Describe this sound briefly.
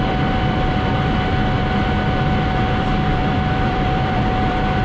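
Inside the cabin of a Boeing 777-300ER climbing after takeoff, its GE90-115B turbofan engines give a steady, even rush of noise with a clear whine held on one pitch, unchanging throughout.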